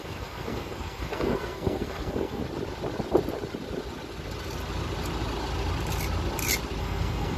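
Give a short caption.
Wind buffeting the microphone over a low, steady rumble.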